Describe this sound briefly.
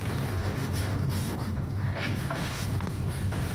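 Pencil sketching on paper: faint scratchy strokes one after another.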